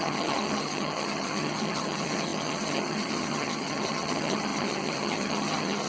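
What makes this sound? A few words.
peeling machine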